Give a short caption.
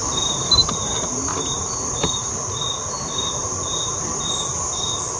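Insects stridulating in a continuous high-pitched buzz.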